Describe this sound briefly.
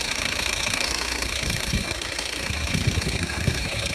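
2015 Audi A3's 1.4-litre TFSI turbocharged four-cylinder petrol engine idling steadily, heard from the open engine bay.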